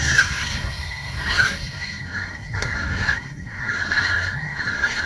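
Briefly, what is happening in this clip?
RC rock crawler's electric motor and gearbox whining, rising and falling in pitch with the throttle as the truck climbs rock.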